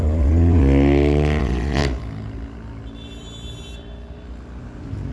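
A motor vehicle's engine accelerating, its pitch rising for about two seconds before it falls away suddenly after a sharp click, over a low rumble.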